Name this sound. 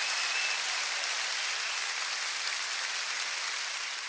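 audience applause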